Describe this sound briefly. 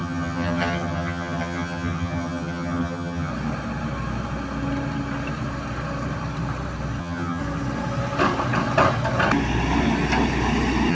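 Volvo tracked excavator's diesel engine running steadily under hydraulic load.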